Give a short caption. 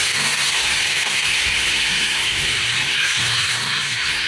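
Teriyaki seasoning hitting a hot iron frying pan of pan-fried potato chunks.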